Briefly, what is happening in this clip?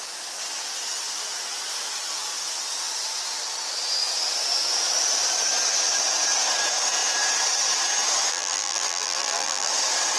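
Airbus A320-family airliner's jet engines whining as it moves along the runway.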